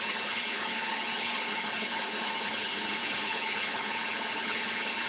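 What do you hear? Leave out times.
A small workshop machine tool running steadily.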